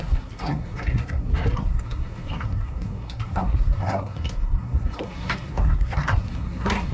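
Small waves lapping and slapping against the hull of a small fishing boat, in irregular little splashes, over a steady low rumble of wind on the microphone.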